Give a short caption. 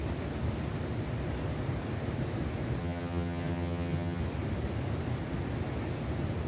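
Steady rushing of a mountain river's flowing water, an even noise with no breaks.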